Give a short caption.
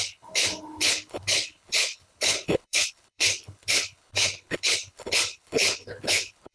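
Kapalbhati breathing through the left nostril alone.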